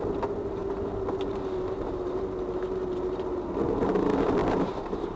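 A car driving, with steady engine and road noise. A droning hum runs through it and changes pitch and grows fuller about two-thirds of the way in.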